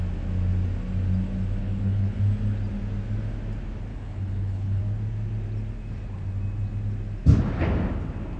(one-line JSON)
{"title": "Lipica, Sežana, Slovenia - Sežana quarry", "date": "2020-07-08 07:37:00", "description": "Quarry in Sežana. Microphones Lom Usi Pro.", "latitude": "45.68", "longitude": "13.89", "altitude": "404", "timezone": "Europe/Ljubljana"}